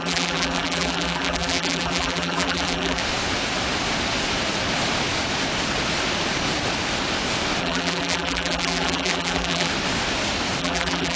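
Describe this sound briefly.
Tall mountain waterfall and its cascade over boulders: a loud, steady rush of falling water that does not change.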